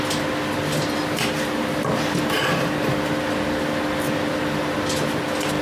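Wooden dowels being worked into drilled holes in the wooden end panels of a bird feeder: a sharp wooden knock about a second in and another about one and a half seconds in, then a brief scraping of wood on wood, and a few faint ticks near the end. A steady low hum runs underneath.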